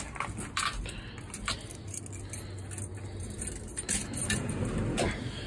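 Keys jangling, with a handful of separate light clicks and knocks, as a vehicle key is handled at the ignition.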